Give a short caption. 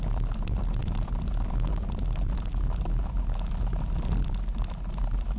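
Wind buffeting the microphone of a camera moving fast along a rough dirt trail: a continuous low rumble with knocks and rattles from the bumpy ride.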